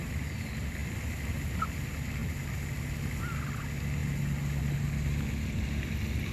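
A steady low hum with a held low tone, and faint short chirps about two and three and a half seconds in.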